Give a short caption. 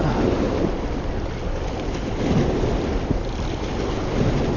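Wind on the microphone and waves washing on the shore, rising and falling in uneven surges.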